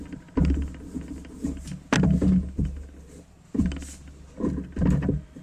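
Wooden rolling pin rolled back and forth over paratha dough on a rolling board, a low rumbling scrape with each stroke, about five strokes.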